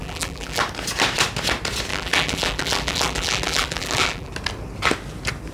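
A deck of oracle cards shuffled by hand: a quick run of sharp card slaps, about three a second, that stops about four seconds in, followed by a few lighter taps.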